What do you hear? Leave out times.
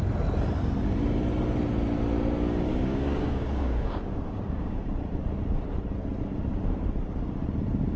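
Triumph Tiger Explorer 1200's three-cylinder engine running as the motorcycle is ridden, under steady heavy wind noise, with the engine note rising and falling a few times.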